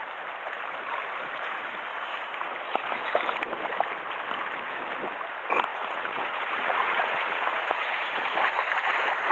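Sea water washing over shore rocks: a steady rushing hiss with a few small ticks and one sharper knock about five and a half seconds in.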